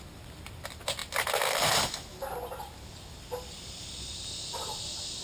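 Large top section of a honey locust's crown falling and crashing down: a crack, then a dense burst of snapping and crackling branches about a second in as it hits, followed by a few scattered twig cracks as it settles.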